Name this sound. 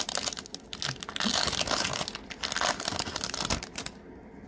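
card pack wrapper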